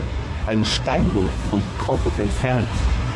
berlin: karl-liebknecht-straße - DOPAL: löschwassereinspeisung (fire water infeed)
poem by hensch
Descriptions Of Places And Landscapes: may 15, 2010
Berlin, Germany, 15 May